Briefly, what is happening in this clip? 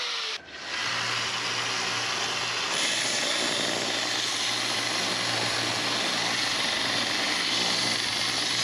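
Belt sander grinding a stainless steel strip.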